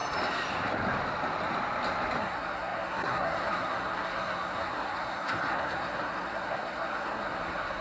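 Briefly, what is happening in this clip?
Automated side-loader garbage truck working along the street.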